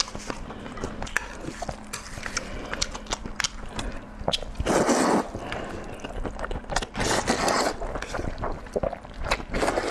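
Close-miked eating: chewing with many wet mouth clicks, then loud slurps of sauced noodles about four and a half seconds in, again a couple of seconds later and once more near the end.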